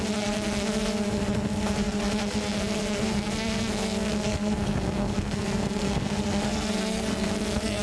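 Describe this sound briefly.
Multirotor drone's propellers humming steadily at a fixed pitch over a rush of air noise on the onboard microphone.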